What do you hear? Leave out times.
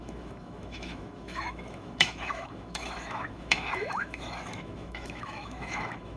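A metal spoon stirring a thin liquid marinade in a bowl.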